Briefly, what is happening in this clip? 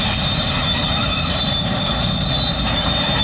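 A steady mechanical rumble with a continuous high-pitched whine over it, running without a break.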